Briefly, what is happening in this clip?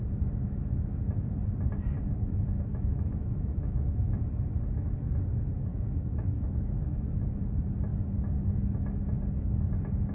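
Steady low rumble of a container ship under way at sea, with a steady machinery hum over it.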